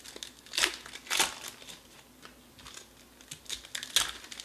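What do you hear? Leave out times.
Foil wrappers of Panini Select baseball card packs crinkling and tearing as packs are ripped open and the cards handled and stacked.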